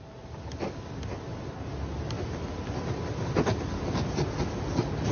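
Pen scratching across paper while drawing, faint at first, with a few louder strokes near the end.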